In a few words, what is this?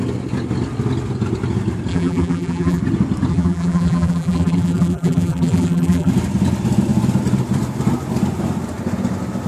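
car exhaust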